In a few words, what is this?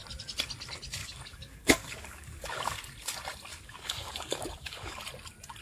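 water splashing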